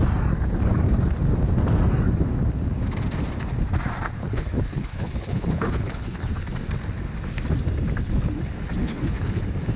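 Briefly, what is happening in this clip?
Wind buffeting a helmet-mounted camera's microphone as a mountain bike rolls down a dirt trail.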